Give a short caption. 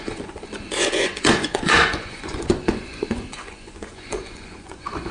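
Cardboard Pop! figure box being worked out of a clear plastic protector case: light rubbing and scraping of card against plastic.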